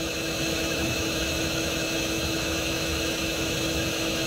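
Steady electrical hum with a constant low tone under an even hiss, and no distinct knocks or clicks; the soldering iron touching up the chip's pins adds nothing that stands out.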